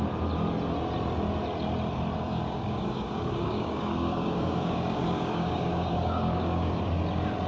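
Boat motor running steadily: an even, low drone that holds without change.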